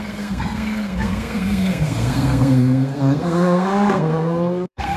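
Rally car engine running hard: its note drops about two seconds in as the car slows for the corner, then climbs as it accelerates out. The sound breaks off abruptly near the end and another engine starts.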